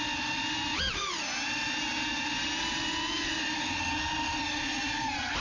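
Electric motors and ducted propellers of a GEPRC Cinelog 35 cinewhoop whining steadily in flight. The pitch jumps sharply up and falls back just under a second in, and dips and climbs again near the end, as the throttle is changed.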